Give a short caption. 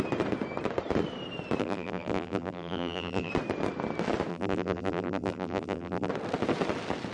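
Many consumer fireworks and rockets going off at once: a dense, unbroken crackle of bangs and pops.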